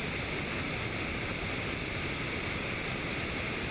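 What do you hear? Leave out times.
Helicopter in flight: a steady, unvarying rushing noise of engine, rotor and passing air.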